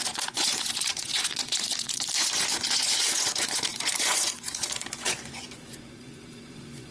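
Plastic wrapper of a hockey card pack crinkling as it is handled and opened. The crinkling falls quiet about five seconds in.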